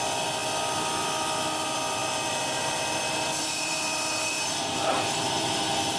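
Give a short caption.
Table saw with a carbide-tipped circular blade running with a steady whine.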